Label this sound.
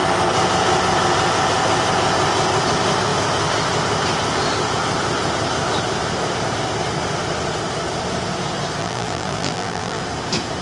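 train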